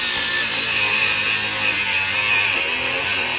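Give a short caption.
Cordless angle grinder grinding the steel shaft end of a condenser fan motor, throwing sparks.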